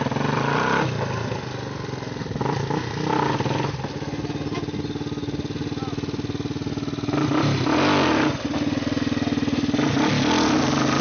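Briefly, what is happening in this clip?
Yamaha Raptor 350 quad's single-cylinder four-stroke engine revving up and dropping back again and again as it is ridden and pulled into wheelies.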